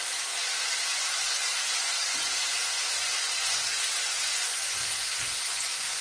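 Sliced artichokes sizzling steadily in a frying pan, with a wooden spatula stirring them and giving a few soft knocks against the pan.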